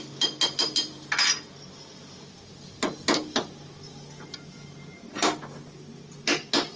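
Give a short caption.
Hammer striking the metal gearbox cover of a cutter machine to work the unbolted cover loose.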